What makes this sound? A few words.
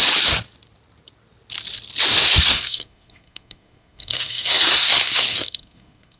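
plastic bag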